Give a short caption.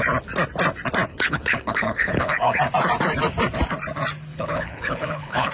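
A flock of domestic ducks quacking over one another in a dense, continuous chorus of short calls. The keepers take it for the ducks clamouring for their dinner.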